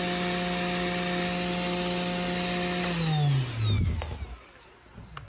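500 W brushed DC spindle motor of a 3018-Prover CNC running steadily at about 12,000 RPM, then switched off about three seconds in, its pitch falling as it spins down to a stop. A couple of knocks sound as it winds down.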